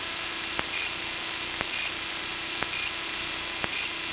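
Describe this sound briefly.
Steady electrical hum with a high hiss and faint regular ticking, the self-noise of a kite-borne camera picked up by its own microphone.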